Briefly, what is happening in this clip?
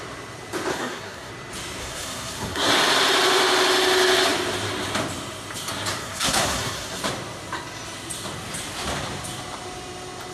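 An automatic plastic-film winder's core-loading mechanism working through a cycle.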